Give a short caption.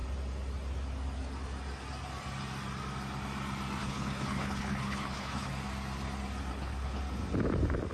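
Ford F-350 Super Duty pickup's engine idling, a steady low hum.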